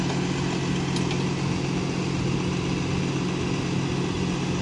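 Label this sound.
tow truck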